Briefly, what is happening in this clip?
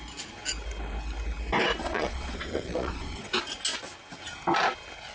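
Metal wrenches and steel rods being set down and handled on a wooden board: a string of clinks and knocks.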